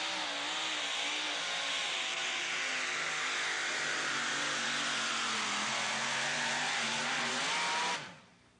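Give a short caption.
Supercharged two-wheel-drive pulling truck engine running flat out under load, its pitch wavering up and down through the pull.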